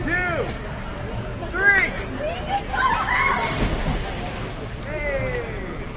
Fun at Barton Springs, Austin, Texas - Fun at Barton Springs
Fun with friends at Barton Springs in Zilker Park. Carefree people, swimming, diving board, distant drumming, laughter, families, splashing water.
Church Audio CA-14 omnis with binaural headset > Tascam DR100 MK-2